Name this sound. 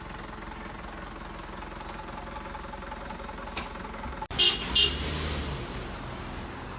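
car horn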